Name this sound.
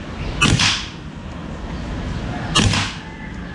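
air rifle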